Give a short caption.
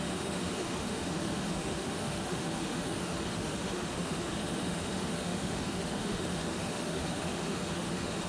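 Cabin noise inside the cockpit of a Hkp 14 (NH90) helicopter in flight. Its twin turboshaft engines, rotor and transmission make a steady, dense rush with faint constant whine tones, unchanging throughout.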